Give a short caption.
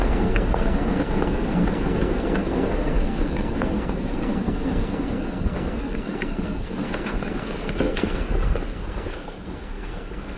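Mountain bike being ridden along a dirt trail: a steady rush of tyre and wind noise, with scattered sharp clicks and knocks from the bike.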